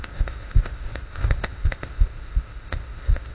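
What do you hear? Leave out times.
A bike jolting over rough trail ground: a dense run of irregular knocks and rattles over a faint steady hum.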